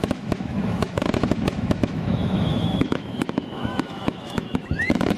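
Fireworks display: many irregular sharp bangs of aerial shells bursting in quick succession, with crackle between them. A faint high whistle runs through the middle.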